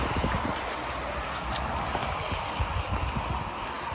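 Footsteps on wet asphalt: an irregular run of soft, low thuds with a few faint clicks.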